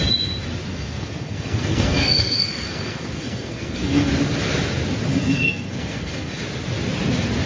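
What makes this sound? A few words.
freight train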